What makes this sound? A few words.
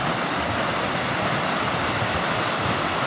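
wind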